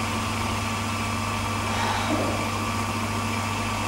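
A quiet pause filled only by a steady low electrical hum and hiss, the room tone of the hall and recording chain.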